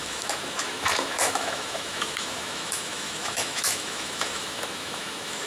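Sparse, irregular light clicks and taps from a Shiba Inu moving about close by, over a quiet room.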